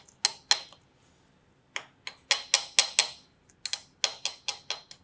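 Knife trimming pie dough around the rim of a pie dish: a run of sharp, light clicks as the blade strikes the dish edge, with a short pause about a second in.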